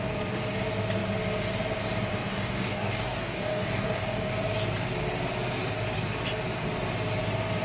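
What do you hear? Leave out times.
Challenger CVT tractor's 6-litre diesel engine running steadily under load while pulling a tillage tool, heard from inside the cab.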